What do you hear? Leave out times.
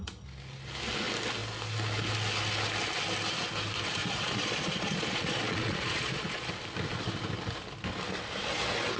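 A spoon scraping and stirring in a non-stick wok, with one sharp knock against the pan.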